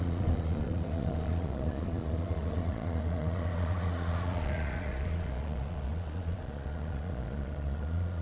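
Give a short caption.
Toei Arakawa Line 7700-series streetcar passing close by.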